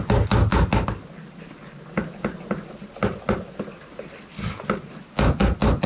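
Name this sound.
whisk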